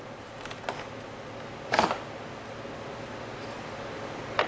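Lexus IS 200t plastic engine cover being pulled straight up off its mounts, which let go with sharp pops: one about halfway through and two close together near the end. A steady background hum runs underneath.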